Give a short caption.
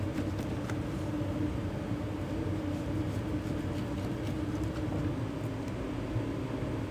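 Steady kitchen ventilation hum.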